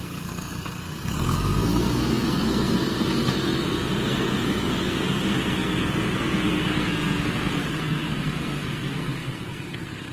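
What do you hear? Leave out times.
JCB backhoe loader's diesel engine running at high revs while working its front loader bucket.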